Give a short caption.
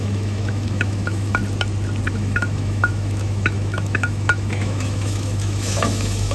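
Wooden spoon scraping grated carrot out of a small metal bowl into a stainless steel pot.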